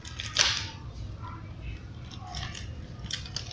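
A small clear plastic bag crinkling in the hands as it is handled. A few short crackly rustles, the sharpest about half a second in and more near the end.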